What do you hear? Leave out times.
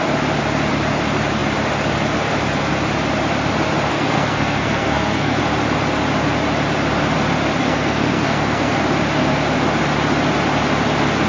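Mitsubishi tractor engine running steadily while driving a Mitra air-blast orchard sprayer, whose blower fan gives a loud, even rush of air as it blows spray mist. A steady low drone under the rushing air, unchanging throughout.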